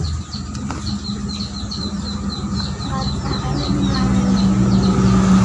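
A bird chirping over and over, a few short high chirps a second, with a sharp click just after the start. A low steady hum comes in about four seconds in.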